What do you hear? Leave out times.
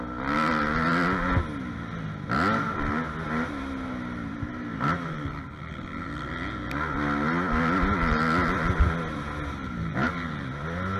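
Dirt bike engine heard close from the rider's helmet, revving up and dropping back again and again as the throttle is opened and closed, the pitch climbing in each pull and falling between them.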